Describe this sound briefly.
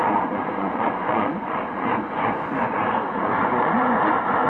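Shortwave AM broadcast from Radio Vanuatu on 9960 kHz coming through an Icom IC-R75 communications receiver's speaker: a weak, noisy signal with steady static hiss, and the station's programme audio faint and muffled underneath.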